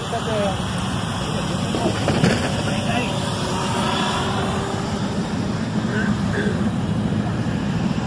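Steady hum of the small battery-powered motor and propeller of a radio-controlled slow-flyer model plane in flight, over a wash of background noise.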